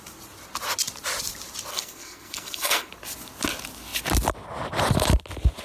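Golden retriever puppy pawing and mouthing a phone camera on the floor: scrapes and clicks of fur and paws against the phone, then a few loud knocks and thumps about four and five seconds in as the phone is knocked over.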